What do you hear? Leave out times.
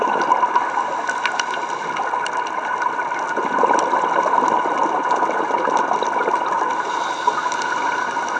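Underwater ambience picked up by a camera in a waterproof housing: a steady watery hiss with a few constant high tones and scattered faint clicks and crackles.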